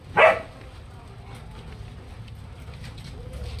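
A dog barks once, sharply, about half a second in, then a faint low steady rumble continues.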